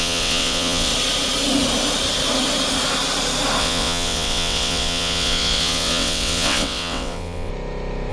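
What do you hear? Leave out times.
Handheld plasma cutter piercing a hole through square steel tubing.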